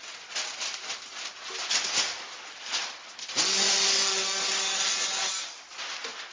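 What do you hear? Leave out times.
Kraft paper crinkling and rustling under golden retriever puppies moving about, in short crackly bursts.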